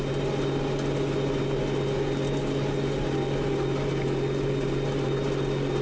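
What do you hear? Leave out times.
Tractor engine running at a steady, unchanging speed, heard from inside the cab while the tractor works in the field pulling a fertilizer spreader: a constant low drone with no change in pitch.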